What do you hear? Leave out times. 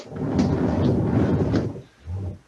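An inflated exercise ball rubbing and scraping under a person's weight as they sit on it and roll back over it. First a click.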